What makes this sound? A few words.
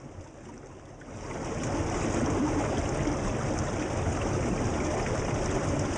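creek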